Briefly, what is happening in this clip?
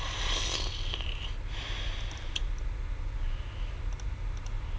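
Steady low background hum and rumble in the recording.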